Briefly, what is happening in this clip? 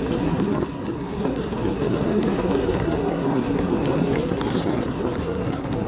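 Wind rushing over the microphone as a bicycle rolls downhill at speed on an asphalt road, a steady low rush with tyre noise beneath it.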